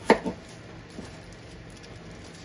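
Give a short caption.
Kitchen knife cutting peeled potatoes into chunks on a plastic cutting board: about nine sharp knocks of the blade striking the board, spaced irregularly.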